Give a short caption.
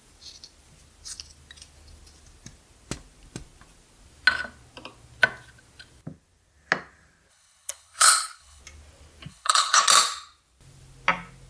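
Rusty metal parts of an antique slicer being handled and set down on a table: scattered metal clinks and knocks.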